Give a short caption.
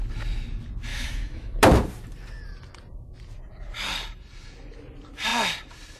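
A man's heavy, ragged breathing.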